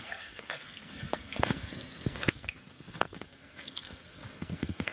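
Food being stirred in a pan over a fire: wet squelching and scattered sharp clicks of the utensil against the pan, with a faint steady high hiss.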